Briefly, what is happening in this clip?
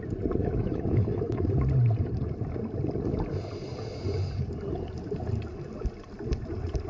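Underwater sound of scuba divers breathing through regulators.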